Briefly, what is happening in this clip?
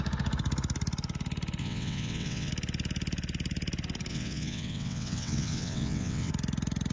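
Small boat engine running steadily under way, with water rushing along the hull.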